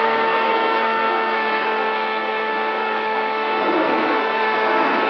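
DYS Fire 2206 brushless motor and propeller of an FPV flying wing at steady throttle, heard from the onboard camera: a constant whine with several overtones over a rush of airflow noise, easing slightly in loudness midway.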